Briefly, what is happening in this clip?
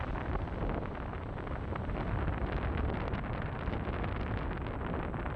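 Airbus A321 jet airliner on final approach passing low overhead.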